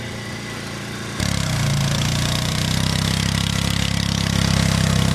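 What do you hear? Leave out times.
Quad bike engine running as it drives along towing a low trailer.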